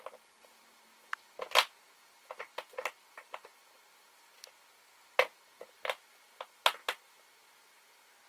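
Irregular sharp clicks and taps of a cat's claws, paws and a toy snake knocking against a clear acrylic cat shelf as the cat bats at the toy. The loudest tap comes about one and a half seconds in, with more clusters around five and six and a half seconds in.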